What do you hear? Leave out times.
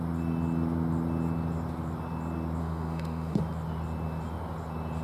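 A baseball pitch smacking into the catcher's leather mitt.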